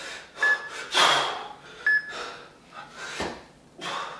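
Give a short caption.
Heavy, forceful breathing of a man doing two-arm kettlebell jerks with a pair of 20 kg kettlebells.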